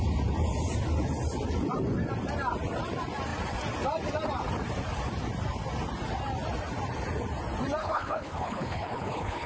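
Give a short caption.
Speedboat engine running at speed.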